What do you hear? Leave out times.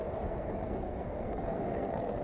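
Steady wind rush and road noise on a motorcycle-mounted camera at riding speed, with the motorcycle's engine running underneath.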